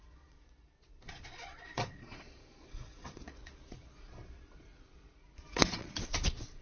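Metal parts of a small prayer-bead lathe being handled and adjusted: scattered clicks and rustling, then a quick cluster of sharp clicks and clatter about five and a half seconds in, over a faint steady hum.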